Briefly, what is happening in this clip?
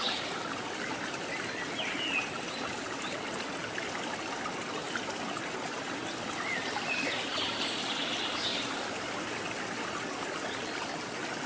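Steady rushing noise like flowing water.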